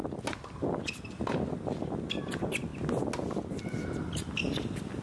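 Tennis serve and rally on a hard court: sharp pops of racket strings hitting the ball and the ball bouncing, the first about half a second in and then every half second or so, with short high shoe squeaks, over a steady low background rumble.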